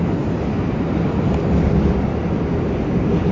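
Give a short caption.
R68 subway train running through a tunnel, heard from inside the car.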